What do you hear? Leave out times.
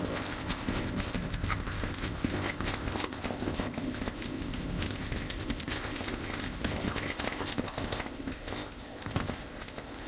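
Mountain bike descending a rough trail, heard through an action camera riding with it: a constant deep wind rumble on the microphone, tyre noise on dirt and rock, and frequent sharp knocks and rattles as the bike runs over rocks and roots.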